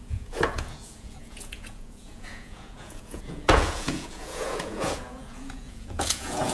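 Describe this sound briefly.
Kitchen things being handled and set down on a wooden worktop: scattered knocks and clatters.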